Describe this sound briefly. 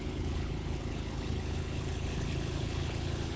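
Snowblower engine running steadily as it clears snow, with one short sharp hit.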